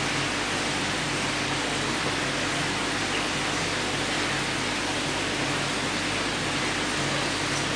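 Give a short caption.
Steady, even hiss of background noise with a faint low hum, unchanging throughout.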